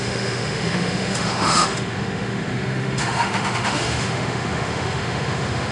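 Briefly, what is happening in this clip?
Steady motor-vehicle running noise.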